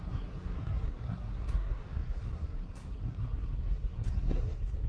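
Wind buffeting the microphone while cycling: a loud, uneven low rumble, with a few sharp clicks.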